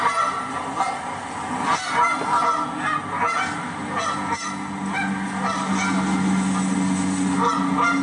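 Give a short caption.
A large flock of Canada geese on the ground: many birds honking, clucking and quarreling at once, in an overlapping, sporadic rhythm with no pause.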